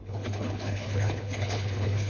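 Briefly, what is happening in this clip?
Hajdú Energomat Komfort top-loading washing machine's motor starting abruptly and turning the drum: a steady electric hum with a busy mechanical whir.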